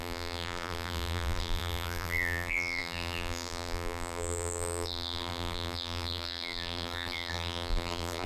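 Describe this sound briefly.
Several songbirds singing in short chirps and trills, with occasional footsteps on a gravel path and a steady low rumble beneath.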